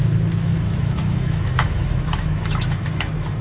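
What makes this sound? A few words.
plastic jug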